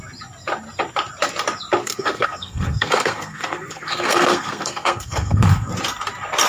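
Flat screwdriver prying a heat-softened plastic motorcycle headlight lens away from its housing, giving scattered clicks and scrapes of plastic with a few dull knocks as the lens seam opens up.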